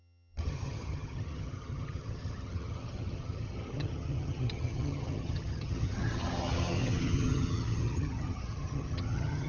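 Wind rumbling on the microphone of a handlebar-mounted camera as a bicycle rides along a street, growing louder, with a motor vehicle's engine passing about five and a half to seven and a half seconds in. The sound cuts in suddenly from silence just after the start.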